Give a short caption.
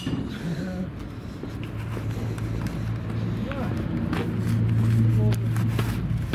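Footsteps crunching on a frozen dirt yard as a man carries two buckets of water, with short scuffs and clicks throughout.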